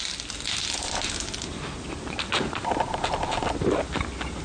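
A man drinking from a glass beer bottle: scattered gulps and swallows with small clicks.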